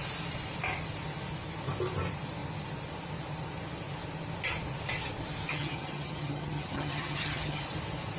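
Water spinach sizzling in a hot wok while a metal spatula stir-fries it, with a steady hiss and several irregular clinks and scrapes of the spatula against the wok.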